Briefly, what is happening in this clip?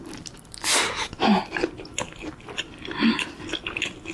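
Close-miked eating.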